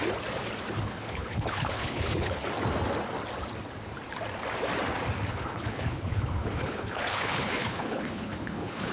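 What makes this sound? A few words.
waves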